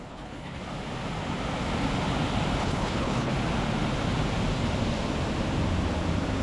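Steady rushing of a waterfall and fast-flowing river. It cuts out briefly near the start, builds over the next couple of seconds, and stops abruptly just before the end.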